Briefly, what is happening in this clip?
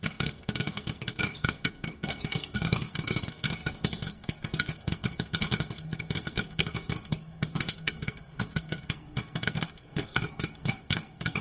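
Popcorn popping in hot oil in a lidded pot.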